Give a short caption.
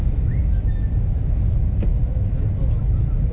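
Steady low rumble of a high-speed train running at speed, heard from inside the passenger cabin.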